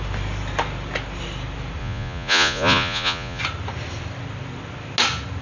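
Plastic locking pins of an airless solid-rubber bicycle tyre snapping loose from the rim as the tyre is pried off by hand. Two light clicks come first, then a loud sharp snap about two and a half seconds in with a few smaller clicks after it, and another sharp snap near the end.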